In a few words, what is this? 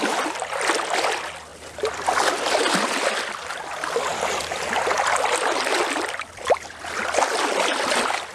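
water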